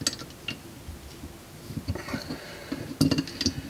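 Light metallic clicks and knocks of an adjustable (Crescent) wrench working on the dishwasher's water-line fitting under the sink. A few clicks come at the start and a quicker cluster about three seconds in.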